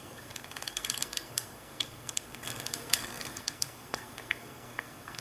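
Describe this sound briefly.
Small plastic clicks and taps from a hot glue gun and a plastic cup lid being handled while glue is applied.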